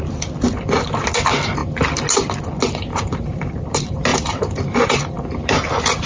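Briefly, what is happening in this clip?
Eating sounds from a mouthful of spicy instant noodles: chewing and slurping, with scattered sharp clicks and smacks.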